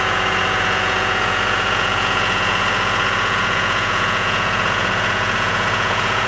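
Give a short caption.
John Deere 5055D tractor's three-cylinder diesel engine running steadily at a low speed.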